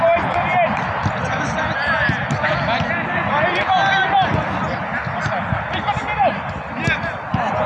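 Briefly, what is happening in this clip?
Footballers calling and shouting to each other across an outdoor pitch, over a steady hum of outdoor noise.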